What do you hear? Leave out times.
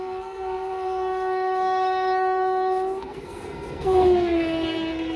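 Electric locomotive sounding its horn: a long steady blast growing louder as it approaches.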